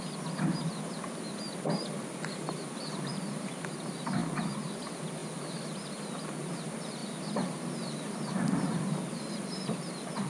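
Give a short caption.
Outdoor ambience of many birds chirping steadily, with scattered sharp taps.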